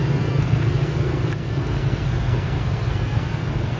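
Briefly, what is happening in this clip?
Steady outdoor background noise.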